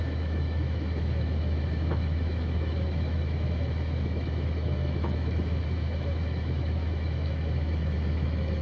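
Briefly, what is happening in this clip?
Cummins ISC diesel engine of a 1999 Nova Bus RTS transit bus with a ZF Ecomat automatic, heard on board from the back, running steadily as the bus drives.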